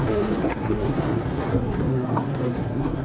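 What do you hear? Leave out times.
Toyota FJ Cruiser's V6 engine running at low crawling revs as the SUV climbs over loose rocks, with tyres crunching and scattered clicks and knocks of stones.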